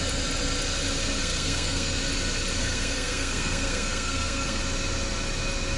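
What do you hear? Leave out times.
Compressed natural gas flowing through a refuelling nozzle into a bus's CNG tanks: a steady rushing hiss over a low hum, with a few faint steady tones.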